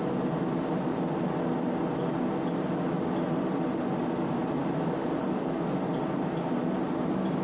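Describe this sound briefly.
Cooling fans of an Elgar SW3500A AC power source running steadily, a constant whirring hum, with faint light ticks now and then.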